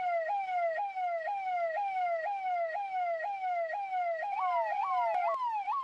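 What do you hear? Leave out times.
Indian police siren sounding continuously in fast rising-and-falling sweeps.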